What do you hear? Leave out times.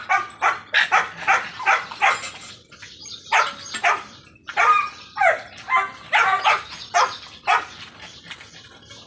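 Dogs barking in quick runs of short, sharp barks with brief pauses between the runs.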